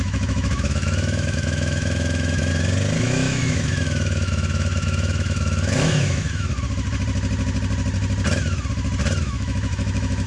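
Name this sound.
motorcycle engine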